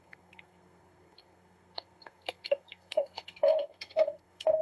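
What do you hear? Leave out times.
Typing on a computer keyboard: scattered key clicks.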